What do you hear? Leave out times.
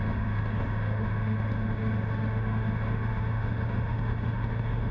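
Honda CBR1100XX Blackbird's inline-four engine on the move.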